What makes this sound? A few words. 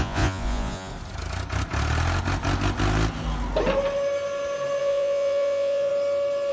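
electric motor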